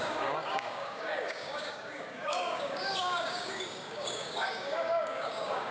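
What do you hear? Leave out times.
A basketball bouncing on a hardwood gym floor during play, with sneakers squeaking and players' and spectators' voices echoing through the large gym.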